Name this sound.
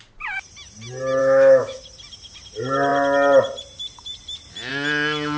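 cattle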